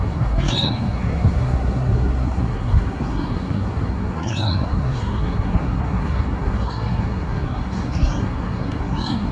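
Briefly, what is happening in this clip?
Light rain falling steadily, with birds calling in short chirps now and then over it. A low rumble of distant thunder sits underneath and swells a few times.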